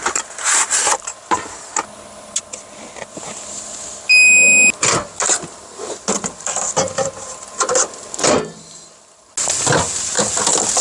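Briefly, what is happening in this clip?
Cooking clatter in a small space: dishes and utensils knocking.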